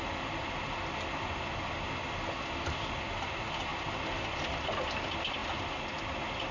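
Steady road and engine noise of a vehicle cruising on a highway, heard from inside the cab, with a few light clicks and rattles and one louder knock about two and a half seconds in.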